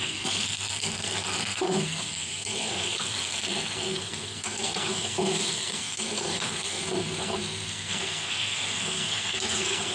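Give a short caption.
Cut potatoes and eggplant dry-frying without oil in a metal pan, hissing steadily as a metal spatula stirs and scrapes them, with frequent clicks and knocks of the spatula on the pan.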